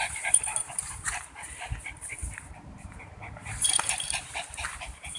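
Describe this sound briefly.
A white spitz-type dog panting, quick short breaths.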